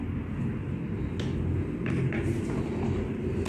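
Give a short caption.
A screwdriver and a thin metal tool clicking, tapping and scraping against the plastic body of a Tefal steam iron while working at screws under the handle. The repairer says these screws seize with rust from the iron's steam. Irregular sharp clicks and knocks sound over a low steady hum.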